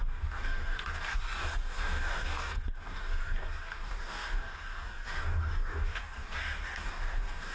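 Steady rumble and hiss from a body-worn action camera as a firefighter moves through a smoke-filled building, with scattered knocks and scrapes of gear against the camera and surroundings.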